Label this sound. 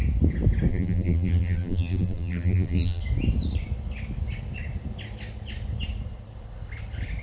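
birds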